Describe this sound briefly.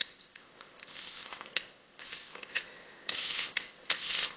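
Close-up scraping and rubbing of hand tools working a soft rubber printing block.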